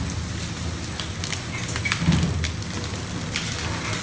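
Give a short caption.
Horizontal flow-wrapping machine running: a steady low hum under dense small clicks and crackles.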